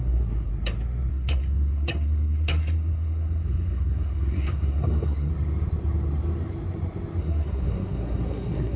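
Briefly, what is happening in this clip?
Heavy diesel earthmoving machinery at work, bulldozer engines with a deep steady rumble.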